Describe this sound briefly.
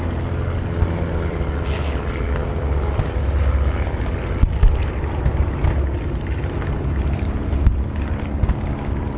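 Distant battle reenactment ambience: propeller aircraft engines droning overhead, with scattered sharp cracks of gunfire and thumps of explosions.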